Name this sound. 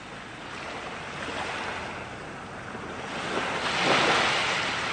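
noise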